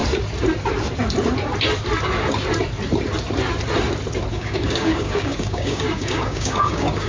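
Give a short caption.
A sow eating from a concrete trough: continuous irregular chomping and slurping of feed.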